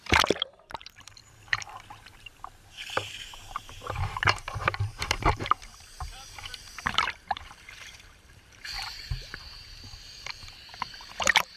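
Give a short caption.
Water slapping and splashing against a camera housing at the surface, with sharp knocks.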